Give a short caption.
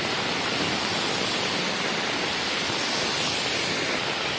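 Heavy rain pouring steadily onto a road and pavement, with vehicles swishing through the standing water a few times.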